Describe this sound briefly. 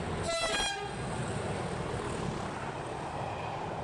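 A pair of Colas Rail Class 37 diesel locomotives run through a station at speed.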